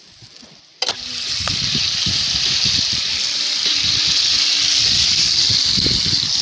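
Wind blowing across a phone's microphone: a steady rushing hiss with irregular low buffeting rumbles, starting abruptly about half a second in.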